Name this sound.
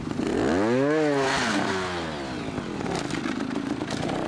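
motorcycle engine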